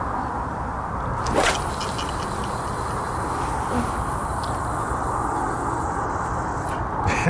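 A carp rod being cast hard with a four-ounce lead on straight-through mono line: one sharp swish about one and a half seconds in, then a high hiss as the line runs out, fading over the next couple of seconds.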